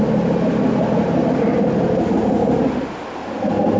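Loaded lobster boat's inboard engine running steadily at speed, a loud low drone that dips briefly about three seconds in. The engine is held at speed so that water does not backwash into the exhausts of the trap-laden boat.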